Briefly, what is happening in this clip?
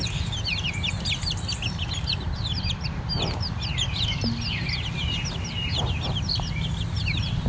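Young chicks and Call ducklings peeping constantly, many short high peeps overlapping, over a steady low rumble.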